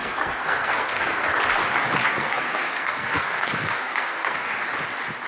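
Audience applauding: many hands clapping together, starting just after the beginning and dying away near the end.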